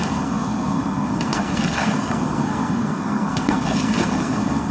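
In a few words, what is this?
groundbait splash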